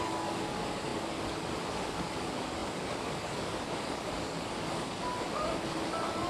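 Steady rush of a small waterfall pouring into a pool.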